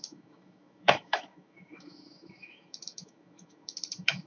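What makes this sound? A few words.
computer keyboard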